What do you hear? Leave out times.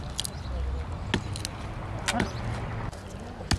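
Hatchet splitting firewood into kindling.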